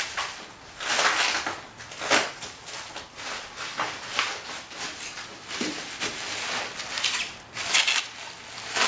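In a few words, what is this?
bubble wrap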